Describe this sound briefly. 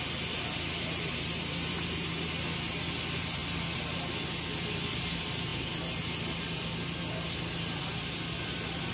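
Steady mechanical hum with an even hiss, typical of workshop machinery running.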